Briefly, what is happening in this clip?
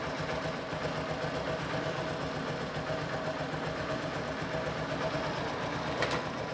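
Honda Dream Neo 110cc single-cylinder four-stroke motorcycle engine running steadily, freshly rebuilt with a new cylinder block and piston.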